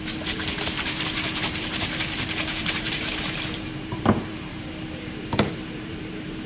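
Oily water mix sloshing and rattling inside a plastic centrifuge tube being shaken for about three and a half seconds, then two sharp knocks about a second apart as the tubes are set down on glass jars.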